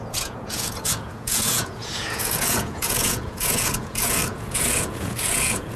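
A universal fin tool's metal comb scraping through the thin aluminium fins of an air-conditioner condenser coil, combing bent fins straight. Quick short strokes at first, then from about a second in longer, louder up-and-down strokes, about three every two seconds.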